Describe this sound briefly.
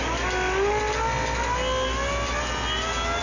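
MSD Pro-Mag 44 magneto test stand running and firing a rail of spark plugs.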